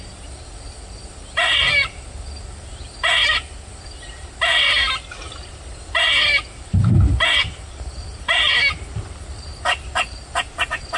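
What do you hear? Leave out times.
Eastern gray squirrel calling over and over.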